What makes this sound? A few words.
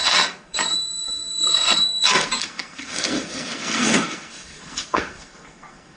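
cordless drill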